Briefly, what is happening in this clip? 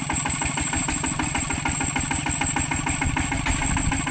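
Single-cylinder diesel engine of a ZT155 two-wheel walking tractor running steadily with a rapid, even chugging as it pulls a wooden trailer.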